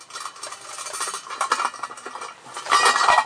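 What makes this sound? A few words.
electric drill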